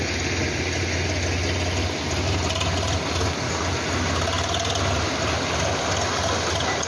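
A motor vehicle's engine running with a steady low hum over a constant noisy wash.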